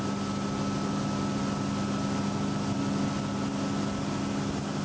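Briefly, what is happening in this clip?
Tow boat's engine running at a constant speed while pulling a slalom waterskier: a steady drone with a faint steady whine above it, over the rush of the wake.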